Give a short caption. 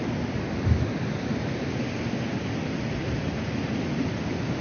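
Steady rush of the Triberg waterfalls, water cascading over rocks.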